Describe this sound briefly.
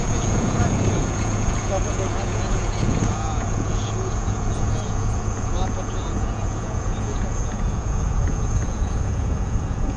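Layered field-recording collage: a dense low rumble with indistinct voices, under a steady high-pitched whine.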